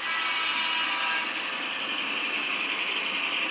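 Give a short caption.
HO-scale model freight train running past behind two Walthers Proto GP9 locomotives: the steady whir and rattle of the motors and of the tank cars' wheels on the track.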